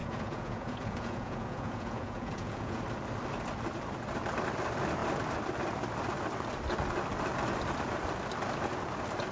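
Heavy rain falling in a windy storm, a steady rushing hiss with a patter of drops, growing louder about three and a half seconds in.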